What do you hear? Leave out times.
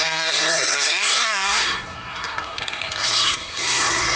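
Small two-stroke gas engine of a 1/5-scale HPI Baja RC buggy running hard.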